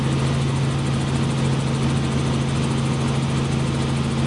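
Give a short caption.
Tour helicopter's rotor and engine noise, heard from on board: a loud, steady drone with low tones.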